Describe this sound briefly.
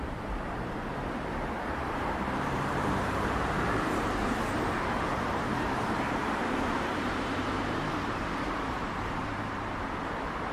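Road traffic on a wet city street.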